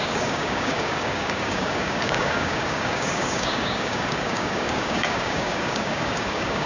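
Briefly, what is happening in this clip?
Chopsticks and a whole boiled chicken knocking against a stainless steel plate as the chicken is set down on it. A few sharp clinks.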